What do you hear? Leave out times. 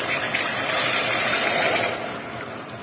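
Hot water poured into a pressure cooker onto browned beef.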